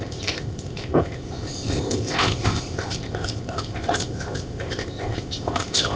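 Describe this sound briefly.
Maltese dog chewing fresh cilantro stems, a faint, irregular run of small crunches and clicks.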